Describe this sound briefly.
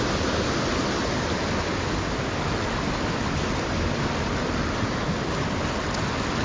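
River rapids: fast water rushing over and around boulders, a steady white-water rush.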